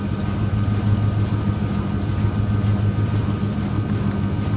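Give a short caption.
Zanussi Washcraft EW800 front-loading washing machine running late in its Cotton 40 cycle, before the spin.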